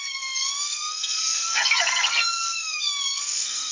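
Trim router (laminate trimmer) motor whining at full speed while routing a groove in an MDF panel, with a brief rougher burst about two seconds in. Near the end the pitch starts to fall as the router is switched off and spins down.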